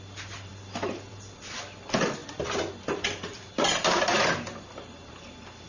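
Kitchenware clattering as dishes and utensils are handled at a kitchen counter: a string of separate knocks and clinks, loudest about three and a half seconds in.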